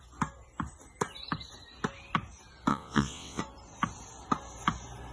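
Tennis ball volleyed against a wall with a racket on the backhand: a steady run of sharp pocks as the ball meets the strings and the wall, two or three a second.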